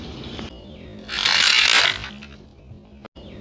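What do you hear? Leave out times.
Toy vehicles with plastic wheels pushed by hand over gritty concrete and loose soil, the wheels scraping and rattling on the grit.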